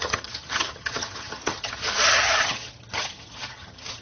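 Thin plastic bag crinkling as a diamond-painting kit is rolled and folded back into it, with a louder, longer rustle about two seconds in.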